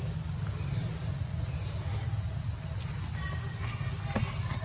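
Steady, high-pitched drone of a forest insect chorus, with short falling chirps repeating about once a second, over a low steady rumble.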